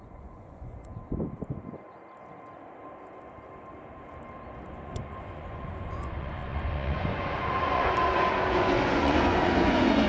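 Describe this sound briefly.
Airbus A350-900's twin Rolls-Royce Trent XWB turbofans at takeoff thrust as the airliner rolls, lifts off and climbs past.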